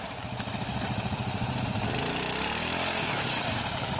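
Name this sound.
ATV engine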